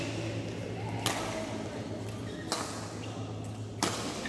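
Badminton rackets striking a shuttlecock during a rally: four sharp cracks, evenly spaced a little over a second apart, over a steady low hum in a large echoing hall.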